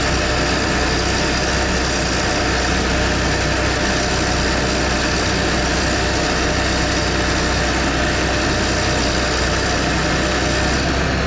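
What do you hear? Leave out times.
Heavy diesel truck engine running steadily.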